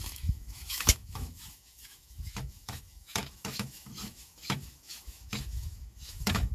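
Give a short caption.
Irregular handling noises: rustling, scraping and light knocks and clicks.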